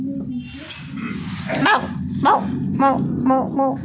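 A puppy giving two short, sharp yips about two seconds in, followed by quick, repeated high-pitched coaxing baby-talk from a person.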